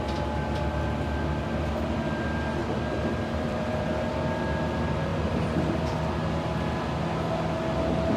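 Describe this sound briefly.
Tobu 8000 series electric train running at speed, heard from inside a passenger car: the motors and gears whine in several steady tones that drift slowly in pitch, over the rumble of wheels on rails.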